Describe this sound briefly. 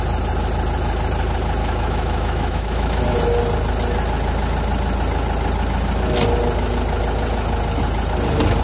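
Gehl skid steer engine idling steadily, with a few sharp metal clicks over it.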